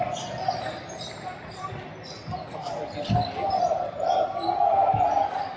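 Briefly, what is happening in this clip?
Basketball bouncing on a hardwood gym floor, a handful of separate knocks, with sneakers squeaking and voices around the echoing gym.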